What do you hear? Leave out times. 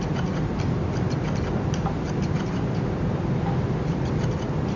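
Hair-cutting scissors snipping dry hair, faint, in quick runs of small snips grouped in several short clusters: thinning the hair above the bob's outline to lighten it.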